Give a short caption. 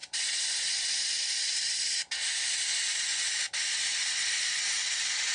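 Airbrush spraying paint onto a plastic model car body.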